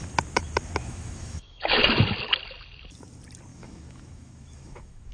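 Small splashes and drips of water as a bass is released by hand into a pond, with a run of sharp splashy ticks. About a second in comes a louder, muffled splash lasting about a second, then it goes quieter.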